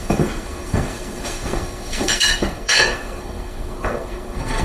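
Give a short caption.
Metal clinks and rattles of hoist chains and a Farmall MD cylinder head being lowered from an engine hoist onto the block.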